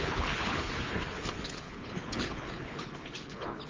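A nearby artillery shell explosion: a sharp blast right at the start, followed by a long rumbling decay with scattered sharp cracks and clicks.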